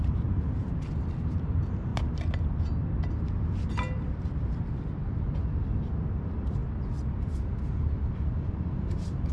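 Steady low outdoor rumble, with faint scratchy strokes of a brush working bonding agent onto a concrete curb and two short high squeaks, about one and a half and three and a half seconds in.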